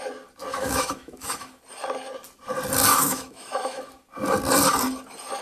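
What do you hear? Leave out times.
Draw knife pulled repeatedly through black locust, stripping the bark and shaving one side of the log flat.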